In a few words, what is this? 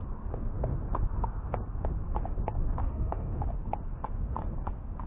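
horse hooves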